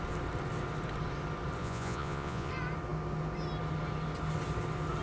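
Steady cabin noise inside an Airbus A319 taxiing with its jet engines at idle: an even hum with a low drone and a couple of higher held whining tones.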